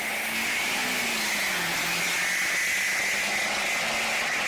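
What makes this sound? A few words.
pickup truck engine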